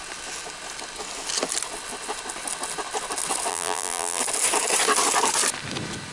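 Dry crop stubble crackling and snapping as it is pushed through and trodden. The sound starts about one and a half seconds in, builds to a dense crackle and cuts off suddenly near the end.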